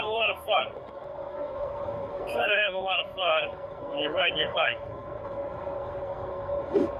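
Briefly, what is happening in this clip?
A RadMini e-bike's geared rear hub motor whines steadily while riding, over tyre and wind noise.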